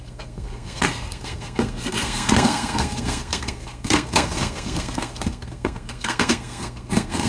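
Knife blade cutting through packing tape on a cardboard box: scratchy scraping with irregular sharp snaps and clicks as the blade works through the tough tape.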